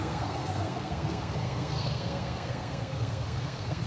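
Steady low rumble with a hiss over it, with no distinct events.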